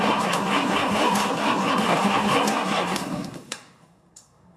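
Tractor starter motor cranking the engine with a fast, even chatter for about three and a half seconds without the engine firing, then stopping, with a sharp click just after. Sparks at the starter terminal point to a loose connection or poor earth, which the owner later blames for the failure to start.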